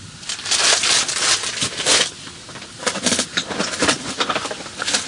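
Irregular rustling and crinkling in a series of uneven bursts, starting about half a second in.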